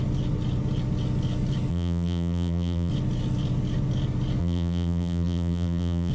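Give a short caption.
Mobile crane's diesel engine running steadily during a heavy lift, a constant low drone with a fast, even pulse over it.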